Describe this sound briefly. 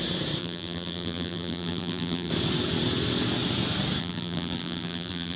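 Steady outdoor background noise.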